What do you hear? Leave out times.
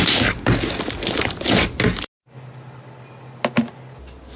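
Glossy slime being pressed and kneaded by hand.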